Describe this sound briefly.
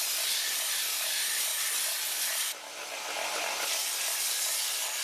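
Stand-mounted belt sander grinding an old steel cleaver blade pressed against the running belt: a steady abrasive hiss, broken briefly a few times as the blade comes off the belt. This is the grinding stage of the restoration, taking the rust and pitting off the blade.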